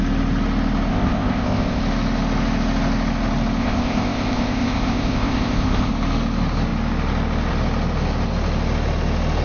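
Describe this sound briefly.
Millat 25 kW diesel generator set running at a steady speed: a continuous low engine drone with no change in pitch or level.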